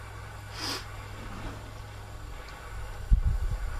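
Hand-held gas torch burning steadily with a low rumbling roar, held on a stuck brake rotor retaining screw to loosen it, with heavier rumbling bumps a little past three seconds. Two short hissing bursts, about a second in and near the end.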